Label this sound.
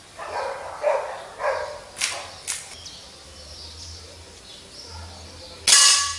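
air rifle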